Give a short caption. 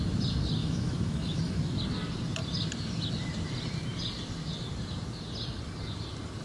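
Outdoor garden ambience.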